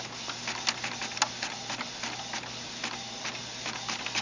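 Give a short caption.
Canon PIXMA MP560 inkjet printer running through a print job: repeated mechanical clicking and whirring of the carriage and paper feed.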